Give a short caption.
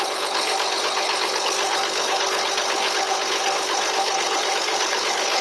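Face mill on a vertical milling machine cutting across the top of a rough cast iron straight edge casting: a steady, dense machining noise over the mill's running motor and spindle.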